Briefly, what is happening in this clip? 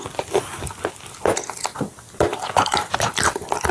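Close-miked eating: a cookie-like food coated in a thick paste being bitten and chewed, with many sharp crackles and clicks.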